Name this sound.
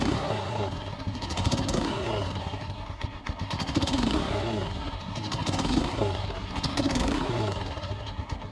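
motorcycle engine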